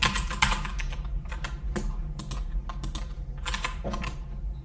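Computer keyboard typing: a quick run of keystrokes in the first second, then scattered single key presses and short runs.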